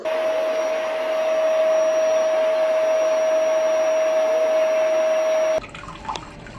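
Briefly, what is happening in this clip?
A small motor whirring steadily with one constant hum.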